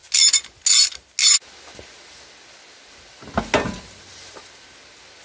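Hand ratchet wrench clicking in four quick bursts while loosening bolts on the tractor's rear housing. About three and a half seconds in, a heavy metal clunk comes as a cast part is lifted off.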